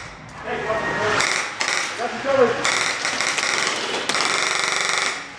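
Airsoft rifles firing several rapid full-auto bursts, the longest lasting over a second, with short pauses between. Faint shouting comes in between bursts.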